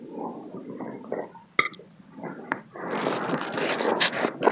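A fork clinks lightly against a plate a few times. About three seconds in comes a longer, noisy slurp as a forkful of sauced noodles is sucked into the mouth.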